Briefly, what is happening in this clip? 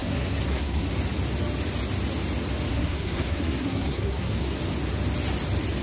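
Steady, loud factory background noise: an even rumble and hiss from plant machinery, with no clear rhythm or separate knocks.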